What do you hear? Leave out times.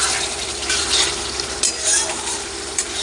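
Thick fish curry masala sizzling in a metal kadai as a spatula stirs and scrapes through it, with three sharp clicks of the spatula striking the pan.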